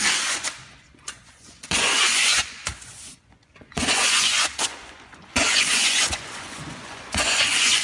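Packing tape pulled off a handheld tape-gun dispenser onto a cardboard box in five long runs, each about a second, with short pauses and a few knocks between them.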